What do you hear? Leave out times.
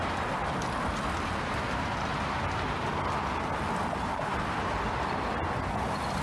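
Steady noise of passing road traffic.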